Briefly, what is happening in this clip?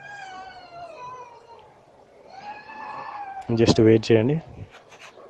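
Two faint, drawn-out high-pitched cries.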